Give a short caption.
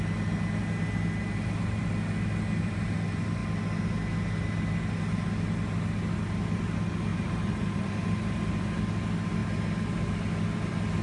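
Helicopter engine and rotor noise heard inside the cabin in flight: a loud, steady low drone with a few constant higher tones.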